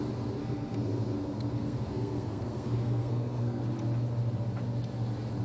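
A ship's engines and machinery droning steadily: a low hum with a few faint clicks.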